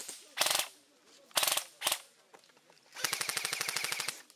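Airsoft gun firing at close range: three single shots, then a rapid full-auto burst lasting about a second, near the end.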